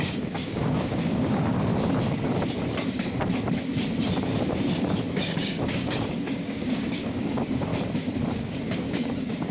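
Train running, heard from aboard: a steady rumble of wheels on the rails with frequent sharp clicks and rattles over a rushing noise.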